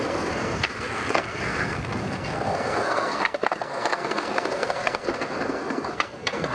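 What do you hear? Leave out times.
Skateboard wheels rolling over rough street pavement, with sharp clacks of boards popping and landing.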